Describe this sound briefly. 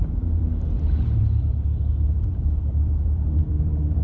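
Engine and road noise heard inside a moving vehicle's cabin: a steady low rumble, with the engine note rising and falling several times as it takes the bends.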